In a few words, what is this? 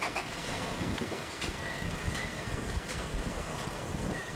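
street noise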